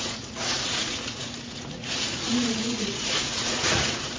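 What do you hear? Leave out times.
Clear polyethylene packaging bag crinkling in irregular stretches as it is handled and pulled open, with quieter gaps between.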